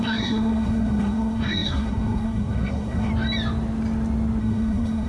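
Short animal calls repeated about every second and a half, over a steady low hum.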